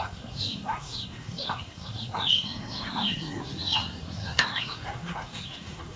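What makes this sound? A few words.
birds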